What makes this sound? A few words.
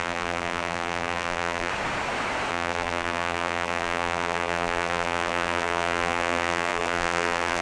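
water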